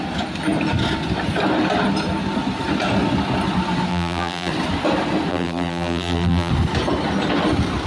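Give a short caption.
Diesel engines of a Hitachi excavator and dump trucks running.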